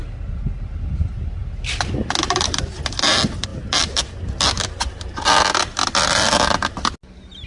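Packing tape being pulled off its roll in several loud, rasping pulls to seal a styrofoam fish box, the longest pull coming near the end.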